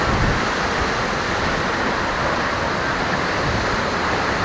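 Waterfall and rocky stream: a steady, even rush of falling and flowing water.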